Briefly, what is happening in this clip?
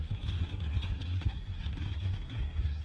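Harley-Davidson Road Glide's V-twin engine running steadily while cruising, with wind rushing across the microphone.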